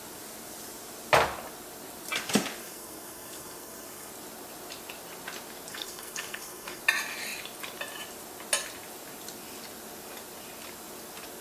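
Tableware sounds: a wine glass set down on the table and a metal spoon clinking and scraping in an enameled pan of pasta shells. Two loud clinks come about one and a half and nearly two and a half seconds in, then lighter clinks and a brief scrape around six and a half to eight and a half seconds in.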